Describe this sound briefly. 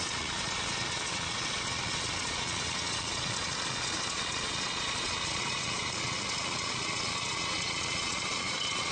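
Paper model boxer twin engine running steadily with its flywheel fitted: a fast, even paper clatter that runs smoothly.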